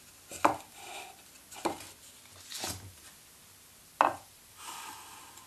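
Plywood parts of a home-made disc sander being handled and fitted together: four light wooden knocks about a second apart, the sharpest about four seconds in, with soft sliding scrapes between them.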